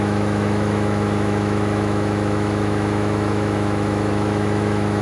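Honda GCV160 single-cylinder four-stroke engine on a walk-behind lawn mower running steadily and evenly, without missing, with a fresh air filter in place of one that had been saturated with oil and choking the engine.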